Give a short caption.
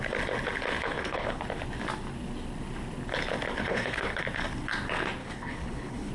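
Spice shaker jars being handled and shaken over a saucepan.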